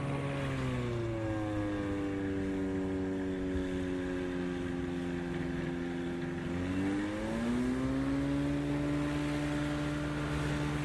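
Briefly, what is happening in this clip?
Rotax 582 two-stroke engine and propeller of a Bushbaby Explorer light taildragger taxiing. The engine note falls and rises smoothly several times as the engine speed changes.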